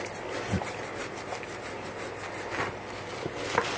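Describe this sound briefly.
Fingers scratching a pet's fur.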